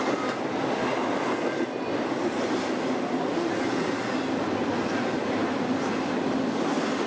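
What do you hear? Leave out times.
BNSF double-stack intermodal freight train's container cars rolling past: a steady rumble of steel wheels on the rails, with repeated clicks as the wheels run over the track.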